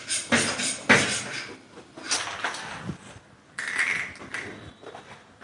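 A plastic instant-noodle packet rustling and crinkling in irregular bursts.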